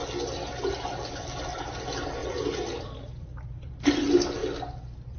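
A toilet flushing: a loud rush of water that dies away about two and a half seconds in, followed by a shorter burst of sound a second later.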